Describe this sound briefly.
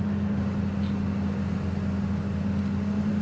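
Hitachi Zaxis 200 crawler excavator's diesel engine running steadily under hydraulic load as the bucket strips soil.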